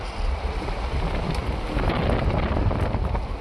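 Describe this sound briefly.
A car driving, heard from inside the cabin.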